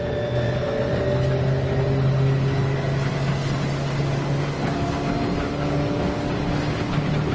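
Small boat's motor running steadily under way at speed, with a steady rush of wind and water over it.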